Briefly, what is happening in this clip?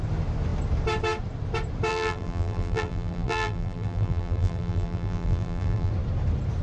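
Steady low engine and road drone inside the cabin of a Hino AK1J coach on a highway, with repeated vehicle horn honks.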